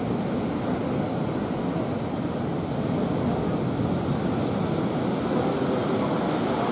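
Big sea waves rolling in and breaking on the shore, a steady rush of surf.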